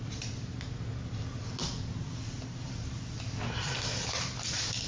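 Scissors and a roll of double-sided tape being handled: a few sharp clicks, the loudest about two seconds in, then a scratchy rustle of tape being pulled and cut near the end.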